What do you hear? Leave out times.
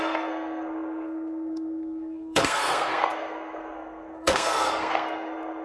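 Glock 23 pistol fired through a 9mm conversion barrel.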